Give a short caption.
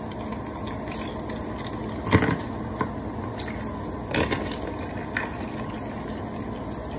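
Coffee poured in a steady stream from a glass carafe into a tall cup over ice, with a few sharp clicks and cracks from the ice.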